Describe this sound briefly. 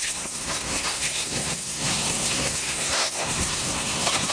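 High-pressure washer jet hissing steadily as it sprays water over a motorcycle's engine, crash guard and wheel.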